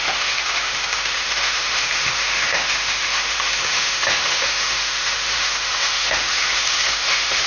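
Raw chicken breast pieces sizzling in hot oil with fried onion and walnut in a nonstick pot over high heat. The pot is stirred, and the utensil gives about four sharp knocks against it.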